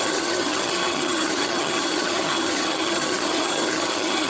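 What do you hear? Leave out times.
Electric hand mixer running steadily at one constant pitch, its wire beaters whipping instant coffee, sugar and water in a glass bowl into a thick foam.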